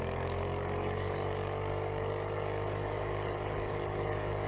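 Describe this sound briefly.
Honda GX200 single-cylinder four-stroke engine of a go-kart running hard under way, its pitch climbing and dropping several times as the throttle is opened and eased.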